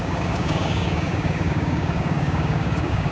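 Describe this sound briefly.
Road noise from riding a two-wheeler through city traffic.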